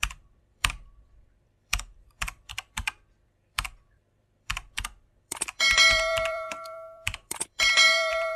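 Computer keyboard typing: irregular keystroke clicks. About six seconds in, two bell-like chimes ring, about two seconds apart, each fading over about a second and a half.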